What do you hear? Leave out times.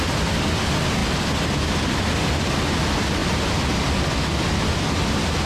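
Steady rush of water from a river rapids ride's large artificial waterfall and the flowing channel around the raft.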